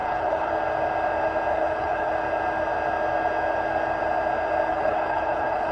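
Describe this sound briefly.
Handheld embossing heat gun running steadily, its fan blowing hot air with a steady whine over the rush as it melts embossing powder on cardstock.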